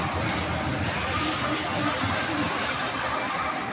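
A fairground track ride running, a steady mechanical rumble of the cars on their rails, with crowd voices mixed in.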